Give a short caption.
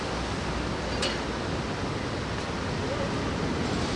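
Steady rushing noise of wind and rain.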